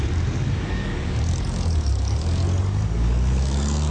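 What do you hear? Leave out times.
Cars driving past on a street, old Soviet Ladas and a military jeep among them, with engine hum and road noise.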